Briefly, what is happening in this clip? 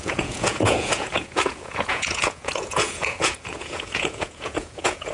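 A person eating close to the microphone, chewing and biting mouthfuls of rice, pork sausage and vegetables eaten by hand, with many short clicks throughout.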